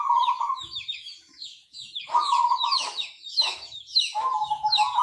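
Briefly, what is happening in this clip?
Zebra dove (perkutut) cooing over and over in short rolling phrases at a steady pitch, a few of them drawn out longer, while small birds chirp rapidly and constantly at a higher pitch behind it.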